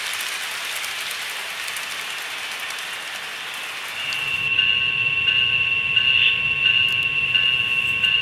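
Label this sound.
model train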